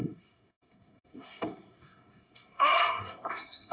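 A dog barking once, sharply, about three seconds in, after a near-silent stretch with a few faint clicks.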